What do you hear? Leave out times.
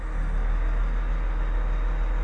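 Truck diesel engine idling steadily, most likely the crane truck's engine running to power the boom that lowers the new engine into the log stacker.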